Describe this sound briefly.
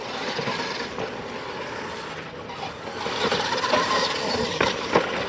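Radio-controlled monster trucks racing on a dirt track: motors whining up and down with throttle and tyres churning the dirt.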